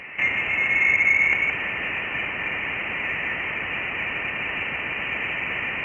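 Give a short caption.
Sonified data from the Voyager spacecraft, heard as a steady radio-like hiss.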